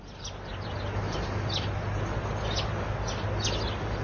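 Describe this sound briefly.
European robin chirping.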